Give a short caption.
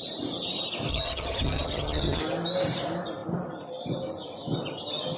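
Small birds chirping and singing over a low outdoor background noise.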